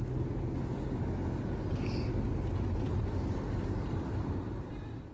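Road and engine noise heard from inside a moving car: a steady low rumble that fades out near the end.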